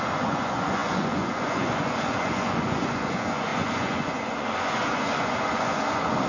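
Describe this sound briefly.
New Holland CR10.90 twin-rotor combine harvester running under load while harvesting barley.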